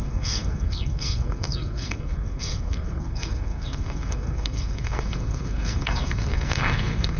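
Insects chirping in a steady, high, unbroken trill, with faint scattered clicks and one sharper click about six and a half seconds in.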